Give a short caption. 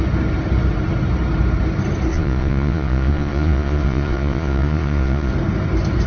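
Canal tour boat's motor running steadily: an even, low drone with a constant hum.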